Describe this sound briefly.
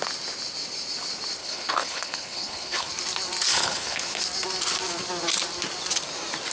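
A steady, high insect drone with irregular footsteps on dirt and stone underneath it.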